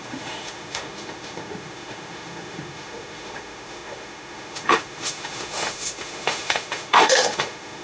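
Steel eye hook being screwed into a pre-drilled wooden ceiling joist: light metallic clinks and scrapes as it turns, with a cluster of louder clicks and scraping about four and a half to seven seconds in.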